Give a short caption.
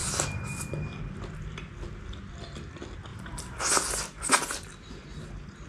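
Close-up eating sounds of egg chow mein being eaten by hand: chewing, with a few louder noisy bursts and scattered clicks, over a low steady hum.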